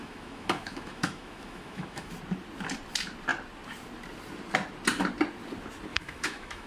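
Hard plastic clicks and knocks from a canister vacuum cleaner's housing as it is turned over and its top cover is lifted off. There are a dozen or so sharp clicks, most of them bunched about four and a half to five and a half seconds in.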